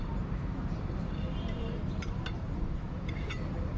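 A metal fork clinking and scraping against a ceramic plate, with several short clinks in the second half, over a steady low rumble.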